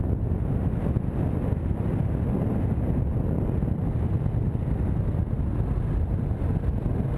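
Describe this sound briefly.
KTM 690 Enduro R's single-cylinder engine running under way as the bike rides along a dirt track, heard loud and close from a helmet-mounted camera.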